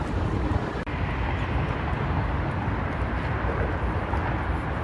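Steady outdoor rumble of wind on the microphone mixed with road traffic, with a brief break in the sound about a second in.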